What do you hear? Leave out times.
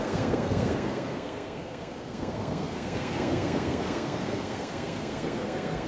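Sea water rushing along a moving ship's hull, with wind on the microphone.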